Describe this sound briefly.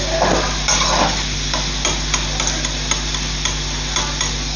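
Hot mustard oil sizzling around fried potato cubes in a metal wok, with a metal spatula clicking and scraping against the pan again and again as the potatoes are scooped out.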